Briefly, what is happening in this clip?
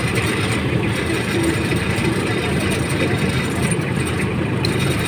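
Steady low rumble of motor traffic, with a few sharp clicks.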